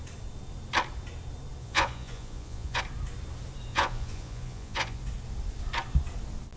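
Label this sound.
clock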